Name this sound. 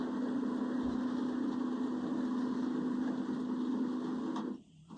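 machine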